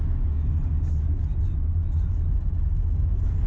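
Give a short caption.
Steady low rumble of a car's engine and tyres heard from inside the cabin while driving on city streets.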